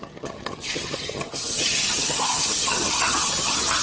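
Sugar syrup for fudge boiling in a pot, with a few faint clicks. About one and a half seconds in, a kitchen tap is turned on and runs with a steady hiss, filling water for testing the syrup.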